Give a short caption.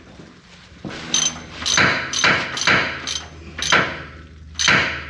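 Steel screwdriver tapping metal-on-metal in the knock sensor port of a small-block Chevy 350's engine block, poking out the sediment that plugged it.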